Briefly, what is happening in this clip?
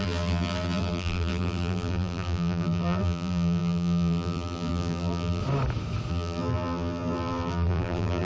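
In-cabin sound of an FD3S Mazda RX-7 race car's rotary engine at racing speed.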